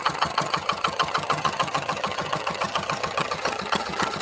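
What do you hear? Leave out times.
Lister Petter PAZ1 single-cylinder diesel on a homemade garden tractor, running steadily with an even, regular beat of firing strokes.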